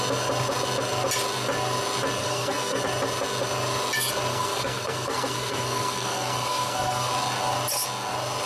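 Bosch stand mixer running steadily, beating cake batter, while a spatula scrapes and taps melted chocolate and butter out of a stainless steel bowl into it, with quick irregular ticks for the first few seconds. A couple of sharp metallic clinks, about four seconds in and again near the end.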